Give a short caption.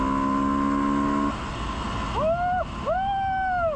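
Steady low rumble of vehicle noise.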